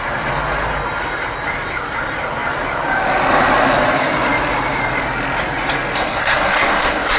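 Steady, loud road and engine noise of a moving car picked up by a dashcam inside the car, with a run of sharp ticks, about three a second, in the last couple of seconds before it cuts off suddenly.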